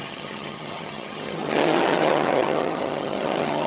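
Steady factory machinery noise from a roll forming line running on test, with a louder rushing noise that swells about two seconds in and fades over a second or so.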